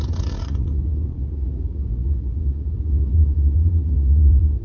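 Low, steady rumble of a car heard from inside the cabin: engine and road noise while driving. A short hiss comes in the first second.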